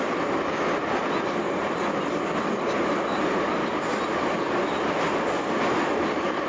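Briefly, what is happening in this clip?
Moscow Metro 81-717/714 train running, heard from inside the car: a steady, loud rumble of wheels on the rails, with scattered clicks as the wheels cross rail joints.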